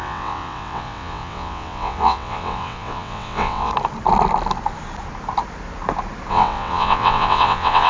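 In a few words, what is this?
bicycle freewheel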